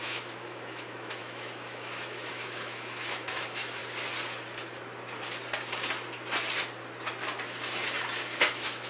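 Packing tape being slit with a knife and pulled off a cardboard box, in repeated short rasping rips and scrapes, over a steady low hum.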